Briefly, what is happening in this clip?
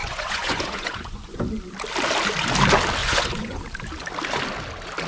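Sea water sloshing and lapping against the side of a small fishing boat, an uneven rushing that swells and fades.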